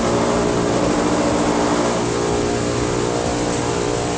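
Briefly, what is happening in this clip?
Homemade cotton candy machine running at speed: its electric motor spins the heated spinner head with a steady hum and whine, over the hiss of the gas burner beneath the head.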